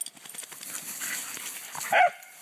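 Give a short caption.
Several dogs barking at one another in rough play-fighting.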